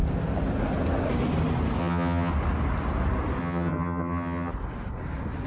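City street ambience: a steady rumble of road traffic. It drops away abruptly about three and a half seconds in.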